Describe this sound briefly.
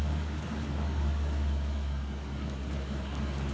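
Jeepney's diesel engine running, heard from inside the open cab while under way.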